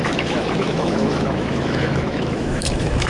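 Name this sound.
wind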